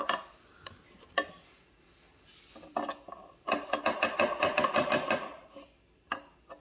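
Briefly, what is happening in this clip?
Small brass-headed hammer tapping a pocket-knife blade down in the clamp of an electric chainsaw sharpener, to set its depth for cutting a nail nick. Light metallic taps come in several quick runs with pauses between.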